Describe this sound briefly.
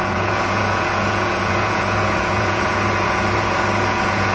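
Refrigerant recovery machine running steadily with a droning mechanical hum, pumping R22 out of the air-conditioning system into a recovery cylinder.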